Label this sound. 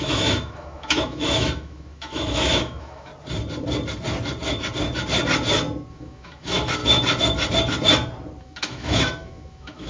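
file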